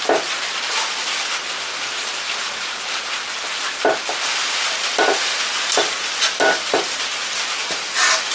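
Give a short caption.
Scattered sharp clicks and knocks, about eight in all, from handling and cleaning an engine valve cover by hand.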